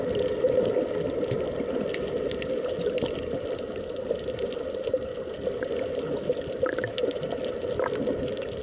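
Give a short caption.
Underwater sound heard through a camera's housing: a steady muffled hum with scattered crackling clicks.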